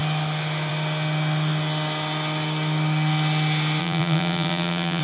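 Spindle motor of a CNC2418 router running with a 0.8 mm corn-tooth end mill cutting a hole in a PCB blank on its final, deepest pass. It gives a steady hum with a hiss above it, unchanging throughout.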